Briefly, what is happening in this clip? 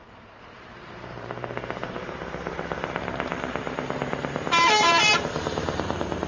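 Scania R500 V8 truck with open exhaust pipes driving past, its deep engine note swelling as it nears and easing off as it pulls away.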